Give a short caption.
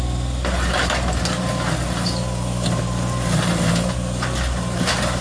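New Holland LS140 skid steer loader's engine running steadily under load.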